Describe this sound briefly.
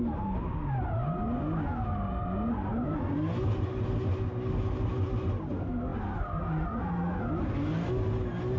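Toyota Supra MK4's turbocharged 2JZ-GTE straight-six heard from inside the cabin.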